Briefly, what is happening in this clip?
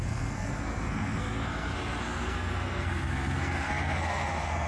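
A road vehicle, a van, driving past.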